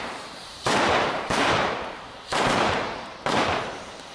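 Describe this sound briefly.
Comet 24-piece firecracker chain going off.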